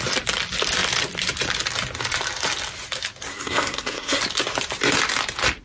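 Plastic packaging crinkling and rustling as it is handled and unwrapped, with a louder crackle about four and a half seconds in.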